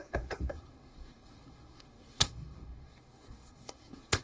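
Bowman baseball cards being handled and flipped through: a quick run of small clicks in the first second, then two sharp clicks about two seconds apart.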